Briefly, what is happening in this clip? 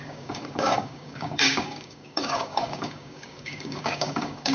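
Steel ladle clinking and scraping against the sides of an aluminium pressure cooker while stirring a thick vegetable kurma, in irregular strokes.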